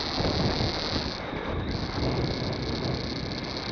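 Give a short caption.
Motorcycle under way: the engine running with wind noise rushing over the bike-mounted microphone.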